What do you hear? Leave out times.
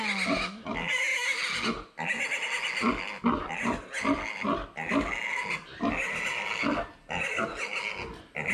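A piglet squealing over and over in distress, loud harsh screams broken by short gasps, while it is held up by its hind legs for castration.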